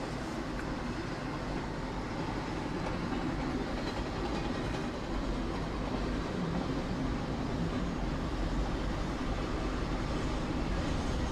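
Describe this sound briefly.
CSX freight train rolling past on elevated track: a steady, unbroken noise of railcar wheels on the rails.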